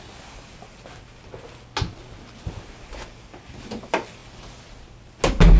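A few light clicks and knocks in a quiet room, then a sharp knock and a loud, heavy thump near the end.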